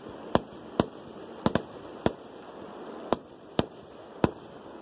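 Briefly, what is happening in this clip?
Fireworks going off.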